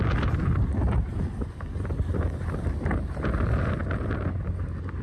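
Footsteps of ski boots on packed, icy snow, a short burst at each step, with wind buffeting the microphone. The steps fade near the end.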